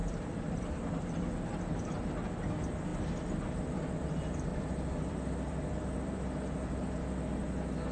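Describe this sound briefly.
Steady rumble and low engine hum of a moving vehicle, even in level throughout.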